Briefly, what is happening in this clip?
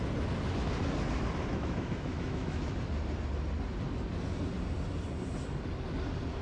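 Autorack freight cars rolling past close by, their steel wheels running on the rails in a loud, steady rumble.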